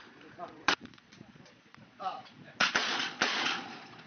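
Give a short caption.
Shotgun shots on a clay-target range.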